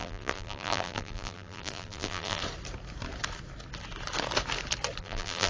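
Thin plastic packaging bag crinkling as it is handled and squeezed, a dense irregular run of crackles.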